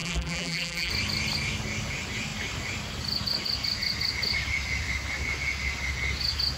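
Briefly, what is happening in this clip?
Insects chirping.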